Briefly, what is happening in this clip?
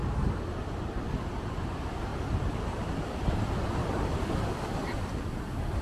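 Wind rumbling and buffeting on the microphone outdoors, over a steady wash of background noise from surf and road traffic.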